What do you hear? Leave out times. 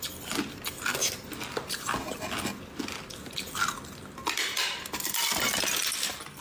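Hard clear ice being bitten and chewed close to the microphone: a steady run of sharp crunches and cracks.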